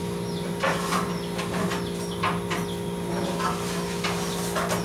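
Scattered light knocks and clatter of household items being moved about inside a low kitchen cabinet, about seven short taps spread unevenly, over a steady hum.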